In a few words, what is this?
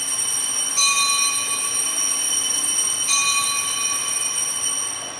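bell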